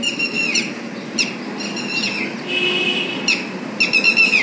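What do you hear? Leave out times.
A bird calling over and over in short, high, chirping phrases that drop in pitch at their ends, over a faint low background noise.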